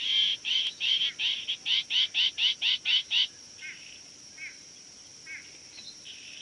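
A bird calling a rapid series of about a dozen loud, short downslurred notes, about three or four a second, which stops about three seconds in. A few fainter single notes follow, over a steady high-pitched insect drone.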